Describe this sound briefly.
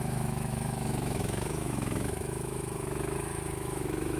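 Small lawn tractor engines running through mud, their pitch shifting up and down as the throttle changes.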